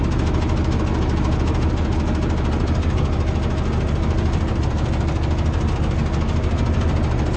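Tractor's diesel engine running steadily under working load, heard from inside the cab, with a fast, even knocking beat.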